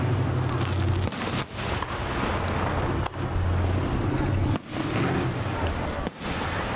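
Aerial firework shells bursting, several sharp bangs spread over a few seconds, over a steady low rumble.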